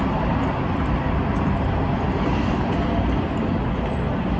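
Steady background noise: an even, constant rush with no distinct events.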